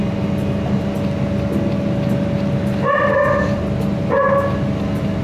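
A small dog gives two short whining yelps, about two and a half seconds in and again just over a second later, over a steady machine hum.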